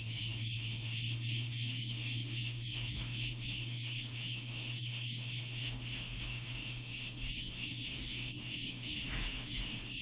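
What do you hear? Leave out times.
A chorus of cicadas singing in a dense, rapidly pulsing high-pitched buzz.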